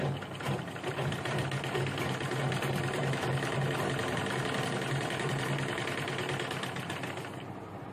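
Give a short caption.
Domestic sewing machine running a seam through blouse fabric: a fast, even clatter of needle strokes over a steady hum.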